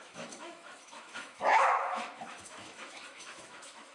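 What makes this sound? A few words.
dog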